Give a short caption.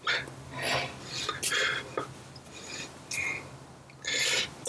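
Soft, irregular breaths and mouth noises, with light taps and rustles of hands against a shirt as a person signs in sign language.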